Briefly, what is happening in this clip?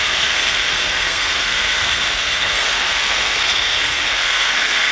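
McCloud River Railroad #19, a 2-8-2 steam locomotive, standing with a steady hiss of escaping steam, some of it from its cylinders.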